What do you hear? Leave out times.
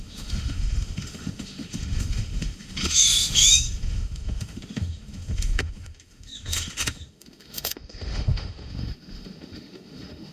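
Small birds feeding at a metal tray feeder: Eurasian tree sparrows and doves pecking seed from steel bowls and shuffling on the tray, making many scattered taps and scuffles.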